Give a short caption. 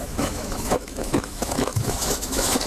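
Soft freezer frost crunching as it is bitten and chewed, mixed with the crackle of a gloved hand squeezing and scooping handfuls of it, picked up close by a lapel microphone. The crunches come densely and without pause.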